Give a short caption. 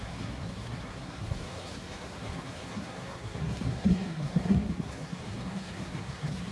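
Heavy rain falling on a car's roof and windshield, heard from inside the cabin as a steady low noise.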